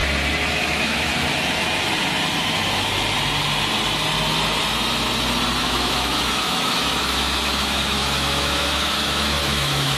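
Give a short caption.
Toyota Hilux 3.0 D-4D four-cylinder turbodiesel, fitted with a diesel-CNG dual-fuel kit, pulling under load on a chassis dynamometer as the revs climb from about 1,100 to 4,500 rpm.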